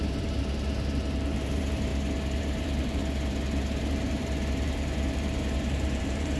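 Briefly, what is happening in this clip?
Aircraft engine running steadily in flight, a loud, unchanging low drone with a faint steady whine above it.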